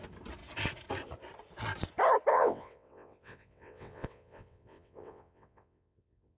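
Carolina dog giving a few short barks, the two loudest in quick succession a little over two seconds in.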